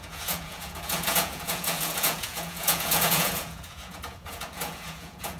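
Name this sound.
fish tape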